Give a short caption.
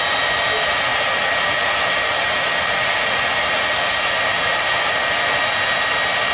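Handheld hair dryer running steadily: a constant rush of blown air with a faint steady high whine from its motor.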